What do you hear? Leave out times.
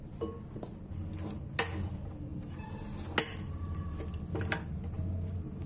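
A few scattered clinks of a spoon and ceramic bowls.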